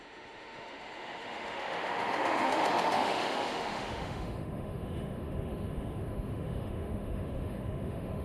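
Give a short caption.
Renault DeZir electric concept car on the track, with no engine sound.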